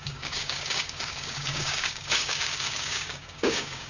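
Plastic trading-card packaging crinkling and tearing in the hands, a steady crackle of small rustles, with one sharp snap near the end.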